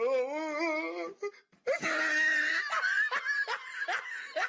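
A person laughing. First comes a high, wavering giggle; after a short break about one and a half seconds in, a loud run of repeated laughs follows.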